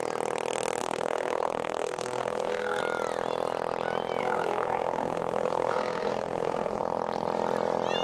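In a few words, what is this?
boat engine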